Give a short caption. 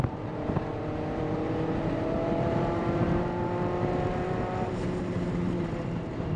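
Mazda MX-5 NC's 2.5-litre engine heard from inside the cabin, pulling hard at full throttle on track.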